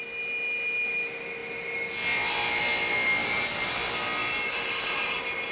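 A woodworking power tool running with a steady whine, then cutting into wood from about two seconds in with a loud rushing noise that eases off near the end.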